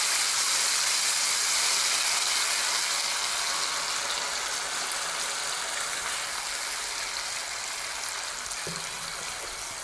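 Onion paste sizzling in hot oil with whole spices in a nonstick pan. The sizzle is loudest as the paste goes in and slowly dies down as it settles into the oil.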